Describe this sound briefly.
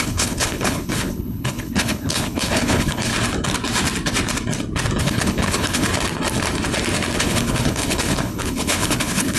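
Bristles of a fan brush dabbing and scratching acrylic paint onto canvas in rapid, repeated strokes.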